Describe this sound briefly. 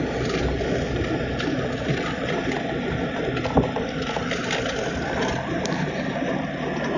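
Steady rushing road and wind noise heard from inside a moving vehicle.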